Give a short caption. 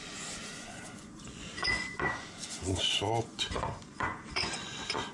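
Scattered clinks and knocks of kitchenware: jars, utensils and a glass baking dish handled on a stone counter. There are a dozen or so sharp taps at uneven intervals, a few of them with a short ring.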